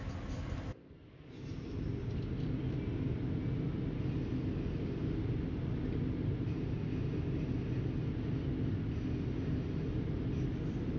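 New Holland tractor's diesel engine running steadily, heard from inside the cab as a low hum. The sound drops away briefly about half a second in, then returns.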